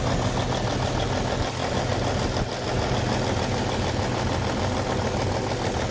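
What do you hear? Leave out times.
Cummins N14 Plus inline-six turbo diesel in a Western Star truck, idling steadily.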